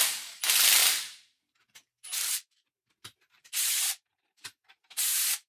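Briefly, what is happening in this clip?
Red cordless power tool driving the screws of coil spring compressors on a strut assembly, run in bursts.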